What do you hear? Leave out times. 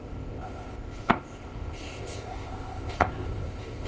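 Kitchen knife slicing through an onion and striking a wooden cutting board.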